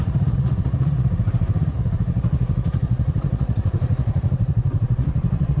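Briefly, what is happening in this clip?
Yamaha YZF-R25's 249 cc parallel-twin engine running at low, steady revs, rising and falling slightly now and then.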